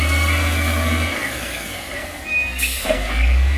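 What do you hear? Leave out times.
Heavy diesel construction machinery at work: a deep engine rumble that revs up and down, with a few sharp knocks, clanks of metal or stone.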